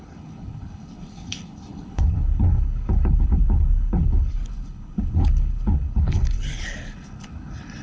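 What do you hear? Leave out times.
Hands handling parts on a motorcycle-type engine's cylinder head, with no engine running.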